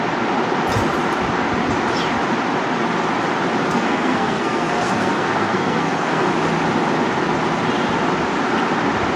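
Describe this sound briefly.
Steady, even background noise with no clear speech.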